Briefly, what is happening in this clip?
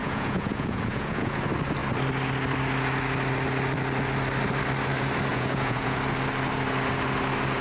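Car driving at a steady speed: engine drone holding a constant pitch under road and wind noise.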